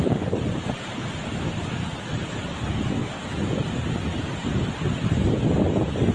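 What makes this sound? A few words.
waterfall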